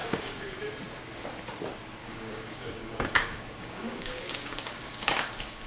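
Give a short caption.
Hands handling a trading-card hobby box and its foil-wrapped card packs: scattered crinkles and rustles.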